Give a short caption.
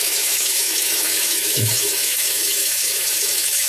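Tap running steadily into a sink while water is splashed onto the face by hand, rinsing after a razor shave.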